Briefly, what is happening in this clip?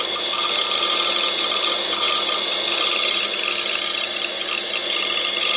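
Old 8 GB hard drive running with its cover off: the steady whine of the spinning platter under rapid clicking chatter from the read/write head arm seeking as it writes a file.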